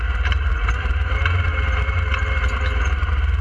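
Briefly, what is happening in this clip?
Yamaha YXZ1000R side-by-side's three-cylinder engine running under a driver's throttle, its pitch rising and falling repeatedly as the machine is driven over a dirt trail. A heavy low rumble lies under it, heard from inside the cab.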